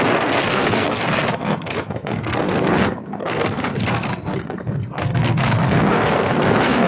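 Wind buffeting the microphone on a moving vehicle, with engine and road noise underneath. The rush eases briefly a couple of times.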